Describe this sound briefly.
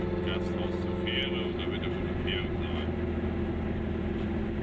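Car engine and road noise heard from inside the cabin while driving, a steady hum whose note shifts a few times as the speed changes.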